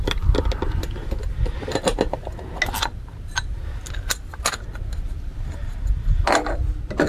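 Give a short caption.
Hands working the spark-plug leads and distributor cap of a GAZ-66's V8 petrol engine, with the engine off.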